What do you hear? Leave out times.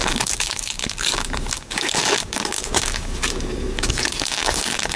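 Foil wrapper of a Pokémon trading card booster pack being torn open and crinkled by hand.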